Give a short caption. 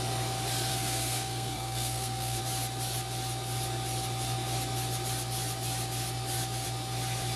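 An electric bench grinder's motor runs steadily while a metal part is pressed against its wire wheel, scraping and brushing rust off.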